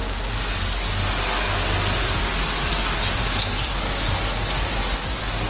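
A garden hose spray nozzle jetting water onto a fibreglass boat hull, a steady hiss of spray hitting the surface, rinsing the wet-sanded antifoul residue off the hull.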